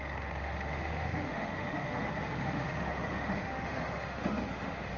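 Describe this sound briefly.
Sonalika DI-750 III tractor's diesel engine running steadily while its hydraulic tipping trolley is raised to dump sand.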